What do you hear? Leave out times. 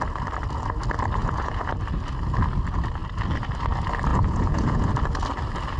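Mountain bike riding a narrow gravel singletrack: tyres rolling over loose stones and the bike rattling, with wind rumbling on the camera microphone.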